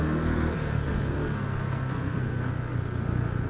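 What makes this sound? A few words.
scooter engine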